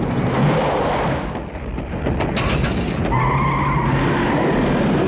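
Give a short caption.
Car engine running hard, with tyres skidding on a dirt track.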